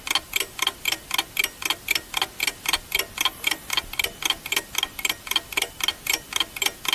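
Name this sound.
ticking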